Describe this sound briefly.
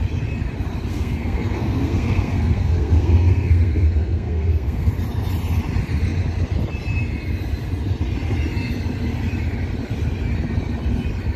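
Double-stack intermodal freight train rolling past: a steady rumble of steel wheels on rail, with faint wavering wheel squeal and a few knocks from the well cars.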